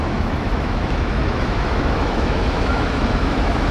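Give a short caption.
Metropolitan Police BMW 530d's siren wailing in slow rising and falling sweeps, briefly changing to a faster pattern before it gives way to traffic noise.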